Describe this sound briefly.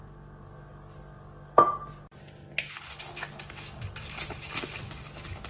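Kitchen handling sounds: a little rustling.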